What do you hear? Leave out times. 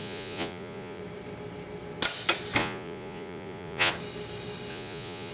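Gorman Machine Hustler hook winder winding a toroid coil.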